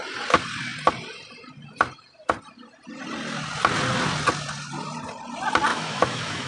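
Kitchen knife slicing okra pods into rounds on a wooden chopping board. There are about eight sharp, unevenly spaced knocks as the blade hits the board.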